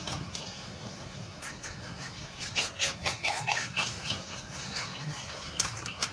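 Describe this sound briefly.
Rabbits chewing fresh leafy green stems: quiet, crisp crunching and snipping in irregular clusters, with light rustling of the leaves.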